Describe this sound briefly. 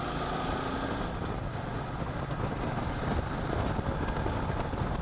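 Motorcycle engine running while riding.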